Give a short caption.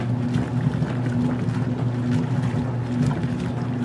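Magic Chef 20-pound compact washer in its wash agitation, with the motor hum pulsing on and off in an even rhythm and water sloshing in the tub.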